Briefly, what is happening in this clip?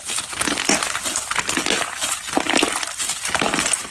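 White fluffy slime being stretched, folded and squeezed by hand, giving irregular bursts of crinkly crackling and small pops as its air pockets are pressed out.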